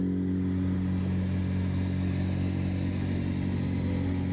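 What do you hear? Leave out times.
Volvo EC220E excavator's diesel engine running steadily while the machine digs, heard from inside the cab.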